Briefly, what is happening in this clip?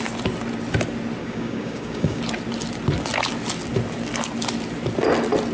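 Gloved hand squeezing and mixing flour into a runny egg-and-sugar batter in a glass bowl: irregular wet squelches and small clicks.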